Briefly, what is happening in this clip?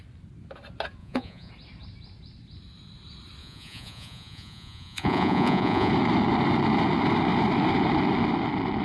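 A couple of light clicks as the aluminium mess tin is set in place.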